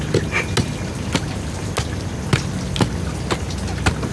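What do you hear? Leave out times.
Hand hoe chopping into damp garden soil.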